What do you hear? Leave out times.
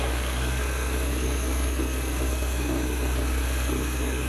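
Car engine with a Weber 32/34 DMTL two-barrel carburettor running cold at a low, steady idle.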